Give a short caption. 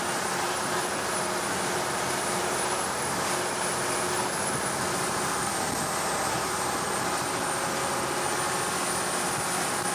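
Longtail boat engine running steadily at cruising speed, a constant drone under a steady rush of wind and water.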